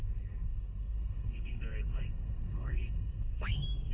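Steady low rumble of a car driving, heard from inside the cabin. Near the end a sudden high tone sweeps up and holds.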